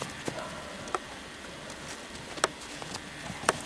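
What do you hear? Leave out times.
A dog trampling and digging in snow around its ball, making irregular crunching steps and scuffs.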